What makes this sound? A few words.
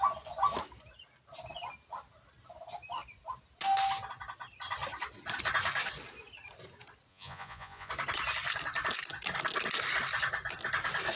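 air rifle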